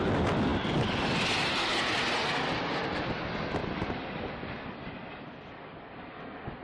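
BAE Hawk T1 jets of the Red Arrows passing overhead in formation and breaking away to land, their jet engines loud at first with a rushing whine about two seconds in, then fading steadily as the aircraft split and draw away.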